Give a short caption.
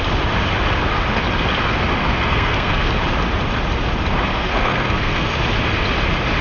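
Tsunami floodwater rushing and churning through streets, carrying cars and boats: a steady roar that grows slowly louder.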